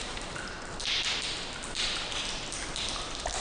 Baggböle kraftverk, Umeå. Raindrops from leaking roof#1
Baggböle kraftverk
Recorded inside the abandoned turbine sump whilst raining outside. Drips from leaking roof.